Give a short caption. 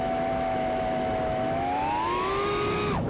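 The whine of the four Racerstar BR2205 2600KV brushless motors on an FPV racing quadcopter, recorded raw by its onboard Runcam 3 camera. It is a loud, shrill whine whose pitch dips and rises with the throttle.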